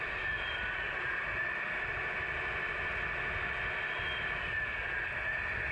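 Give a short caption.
1/14-scale RC semi truck's electric motor and gearbox whining steadily while it drives, the whine shifting slightly in pitch as its speed changes, over a low uneven rumble.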